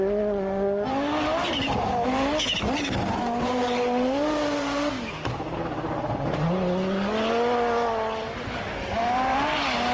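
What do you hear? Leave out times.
Group B rally car engines at full throttle on gravel stages. The engine pitch climbs and falls again and again through gear changes and lifts, and the sound changes abruptly a few times as one pass gives way to the next.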